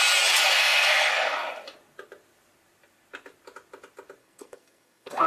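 A small bench metal lathe's spindle and motor run with a steady whirr, then wind down and stop about one and a half seconds in. A few faint clicks follow in near silence.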